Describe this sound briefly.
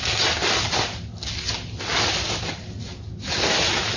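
Plastic bubble-wrap packaging crinkling and rustling in irregular bursts as it is handled and unwrapped.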